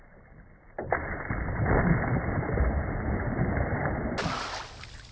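Cast net landing on shallow water: a sudden slap about half a second in, then a loud spattering splash that runs on for a few seconds as the net spreads and sinks, dropping back to quieter clicks near the end.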